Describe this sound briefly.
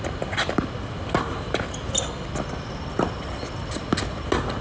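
Tennis rally on a hard court: sharp racket strikes on the ball and ball bounces at irregular intervals, with footsteps scuffing between them.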